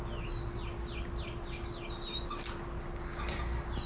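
Small birds chirping in the background: a few short rising-and-falling chirps, a quick run of down-slurred notes, and one longer falling chirp near the end. A faint steady hum runs underneath, with a couple of light clicks about two seconds in.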